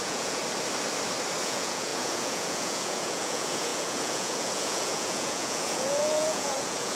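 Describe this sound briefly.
Muddy floodwater rushing fast through a wadi channel in spate: a steady, unbroken rush of water.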